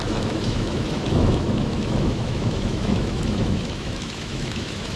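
Heavy rain pouring down in a thunderstorm, with a deep rumble of thunder that swells about one and a half seconds in.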